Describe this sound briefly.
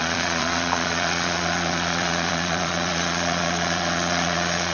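TimberKing 2000 bandsaw mill's engine running steadily, not under cutting load.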